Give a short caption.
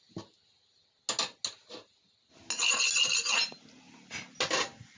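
Metal kitchenware clattering on a gas stove: scattered clinks and knocks of an aluminium kadai and a metal utensil.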